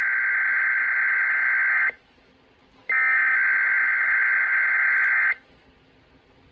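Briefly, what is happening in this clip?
Sage EAS ENDEC sending a Required Weekly Test.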